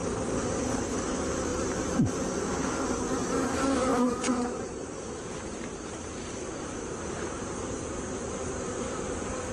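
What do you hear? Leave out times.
Dense buzzing of a honeybee colony swarming over a brood frame lifted from its opened hive.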